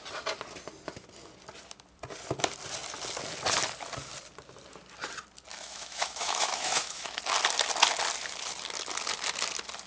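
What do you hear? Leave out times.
A cardboard box being opened.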